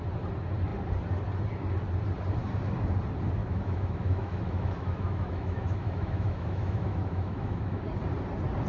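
Steady low rumble of a Wuppertal Schwebebahn Generation 15 suspension railway car running along its overhead track.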